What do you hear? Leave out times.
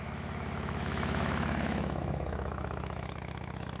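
Boeing 757 jet engines during the landing rollout.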